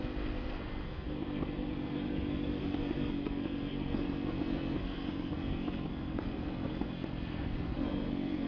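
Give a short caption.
Motorcycle engine running under way.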